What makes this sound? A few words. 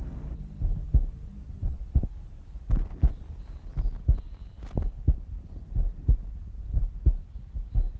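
heartbeat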